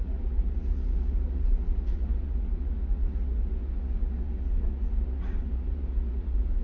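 City bus engine idling while the bus stands still, heard from on board: a steady, loud low rumble with an even hum.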